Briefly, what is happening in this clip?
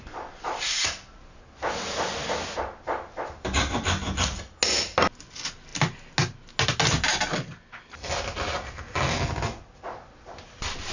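Plywood sheets being handled, slid and rubbed across a wooden tabletop, with scattered knocks.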